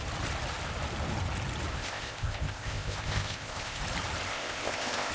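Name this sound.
sea waves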